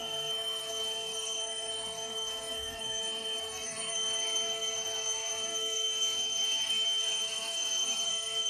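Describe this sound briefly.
Bee vacuum running steadily with a high motor whine and rushing air while its hose is held to the comb, sucking bees off the hive.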